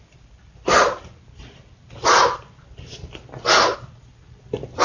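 Short, sharp exhalations from a martial artist performing a form, one breath forced out with each technique. There are five, roughly every second and a half, and the last two come close together.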